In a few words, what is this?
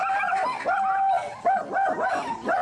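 dog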